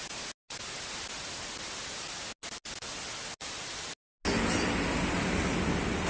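TV static: a steady white-noise hiss that drops out in several brief silent gaps. About four seconds in it cuts to a louder, steady background noise with a low hum.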